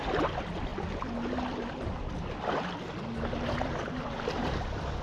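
Steady wash of sea water and wind around a small fishing boat at sea.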